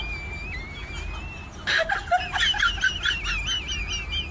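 High-pitched animal chirps and squeaks, a few a second, over a steady warbling whistle-like tone, with a louder short call about two seconds in. The sound cuts off suddenly just before the end.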